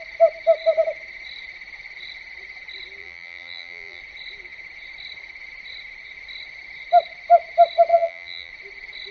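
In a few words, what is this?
owl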